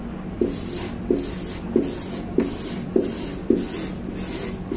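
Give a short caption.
Marker pen drawing small ovals.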